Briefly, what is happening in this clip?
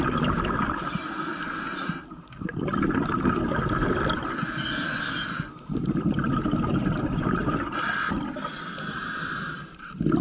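Scuba diver breathing through a regulator underwater.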